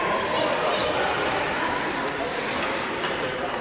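A steady murmur of many voices in an ice rink, as spectators and players talk during a stoppage in play.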